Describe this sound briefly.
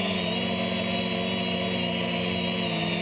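HobbyKing H550 hexacopter's six electric motors and propellers running in flight, recorded close up from a GoPro mounted on the craft. It is a loud, steady hum of several tones whose pitches waver and shift now and then as the motors speed up and slow down.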